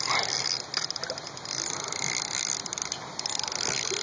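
Fishing reel being cranked with light, rapid clicking as a hooked largemouth bass is reeled in.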